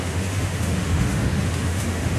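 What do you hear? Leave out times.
Heavy downpour of rain falling steadily, with scattered close drops spattering sharply.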